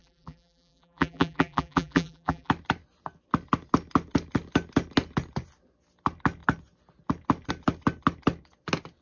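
Cobbler's round-faced hammer striking a stitched leather piece laid on a steel stand. Quick repeated knocks come about four a second, in several runs broken by short pauses, with a last single blow near the end.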